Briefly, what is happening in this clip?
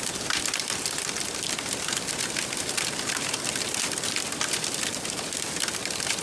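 Wood fire crackling faintly.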